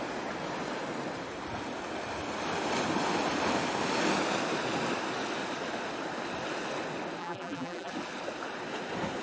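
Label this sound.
waves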